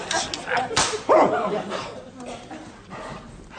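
A person's wordless, howl-like vocal cry sliding down in pitch about a second in, among short scattered studio sounds.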